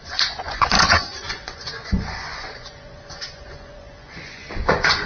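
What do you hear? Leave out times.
A series of indoor knocks and thuds.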